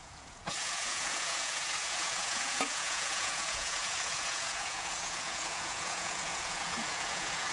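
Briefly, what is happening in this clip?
Wet fenugreek leaves and split lentils sizzling loudly in hot oil in a pan.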